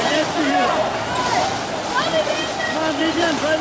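Several voices shouting and calling out over the steady splashing of water polo players swimming in a pool.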